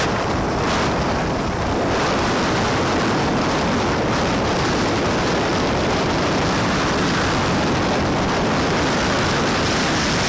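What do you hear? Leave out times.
Steady, very loud wind buffeting on the microphone of a moving Can-Am Spyder, mixed with its engine and road noise.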